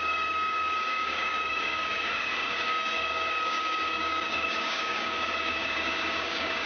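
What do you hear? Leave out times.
Truck-mounted concrete pump running steadily, with a high, steady whine over the engine.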